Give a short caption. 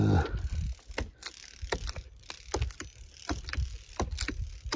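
Small hatchet chopping into the thick bark of a dead standing ponderosa pine.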